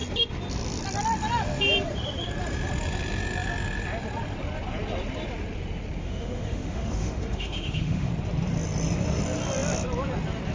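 Busy street traffic with vehicles running and several short horn toots, under a steady background of voices talking.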